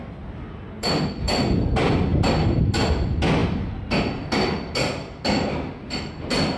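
Hammer blows on metal, about a dozen sharp strikes at roughly two a second, starting about half a second in. Each blow rings briefly, as is typical of hammering on aluminium formwork.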